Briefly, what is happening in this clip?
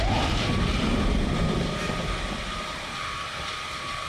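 Thunder: a loud, low rumble right after a lightning crack.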